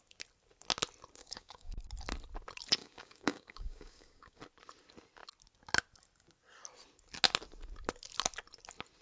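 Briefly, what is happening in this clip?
Close-miked chewing of soft, wet white chalk paste: crackling, crunching bites and moist mouth sounds.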